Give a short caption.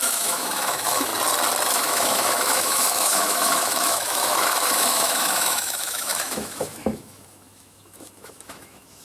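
Homemade barrel chicken plucker running as a scalded chicken is held down into it, a loud steady whir as the feathers are stripped.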